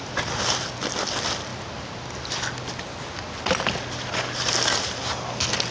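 Hand digging tool scraping and poking through dump soil, with scattered sharp clicks as it strikes buried debris such as glass and brick; the loudest click comes a little before the halfway point.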